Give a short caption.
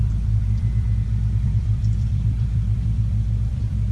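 Tractor diesel engine running at a steady pace, heard as a low, even rumble, with a few faint ticks.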